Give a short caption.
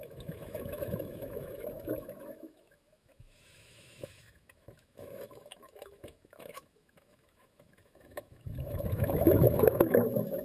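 Scuba regulator exhaust bubbles from a diver breathing underwater.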